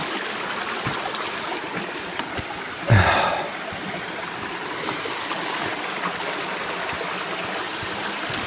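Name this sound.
creek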